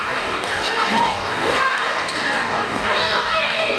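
A handball bouncing on a sports-hall floor amid children's shouts and voices, echoing in the large hall.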